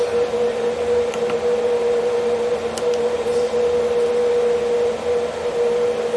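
Steady machine hum and whir with a constant mid-pitched tone. A few faint clicks come from buttons on the drive's keypad being pressed.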